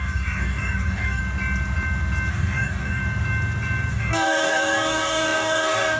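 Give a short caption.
A diesel freight locomotive's multi-note air horn blows the grade-crossing signal: two long blasts, a short one.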